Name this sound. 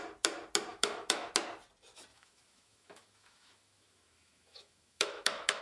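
hammer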